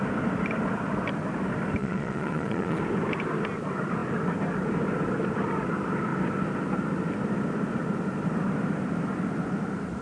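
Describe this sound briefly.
Diesel-hauled freight train of empty car-carrier wagons rumbling steadily as it moves away down the line.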